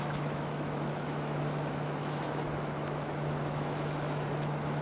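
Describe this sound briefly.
Fast river current rushing steadily around waders, with a constant low hum underneath.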